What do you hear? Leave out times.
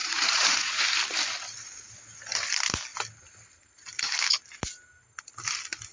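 Footsteps wading through deep mud and trampling swamp plants: a stretch of rustling.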